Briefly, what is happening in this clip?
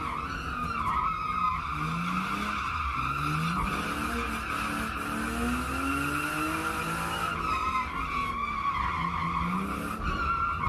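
A car drifting.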